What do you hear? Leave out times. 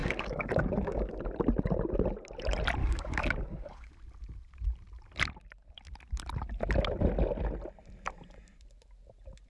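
Water bubbling and rushing around a diver underwater, heard through the camera's housing, in irregular bursts with a deep rumble.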